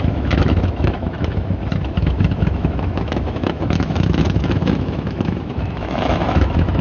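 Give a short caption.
Large fireworks display: a dense, unbroken barrage of booming and crackling shell bursts.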